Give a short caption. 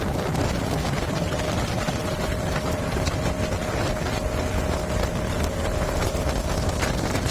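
Jet boat running at speed up a river: steady engine and water-jet noise mixed with heavy wind buffeting on the microphone from the open boat.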